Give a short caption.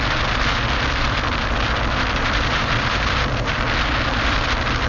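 Steady road and wind noise of a car driving at freeway speed, an even hiss and rumble with no changes.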